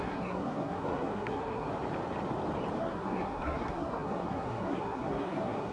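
Steady rushing wind noise on the microphone, with a few faint high chirps now and then.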